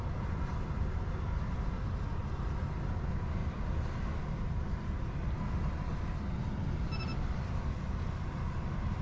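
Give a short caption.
DAF XF truck driving along: a steady drone of engine and road rumble.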